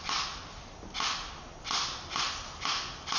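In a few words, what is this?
airsoft gun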